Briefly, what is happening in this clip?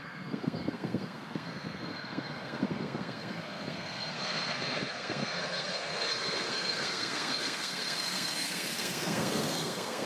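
A Boeing 747's four jet engines on final approach, a steady high whine that grows louder as the airliner comes in low overhead.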